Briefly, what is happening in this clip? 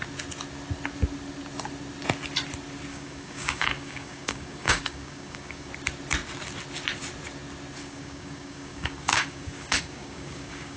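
Hands pinching and twisting a shibori-dyed obiage (kimono sash scarf) into a flower.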